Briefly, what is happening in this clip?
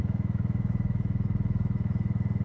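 Kymco People scooter's single-cylinder engine idling steadily while stopped, warmed up.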